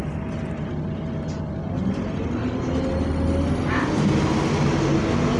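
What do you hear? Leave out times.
City bus engine heard from inside the passenger saloon, running steadily at a stop.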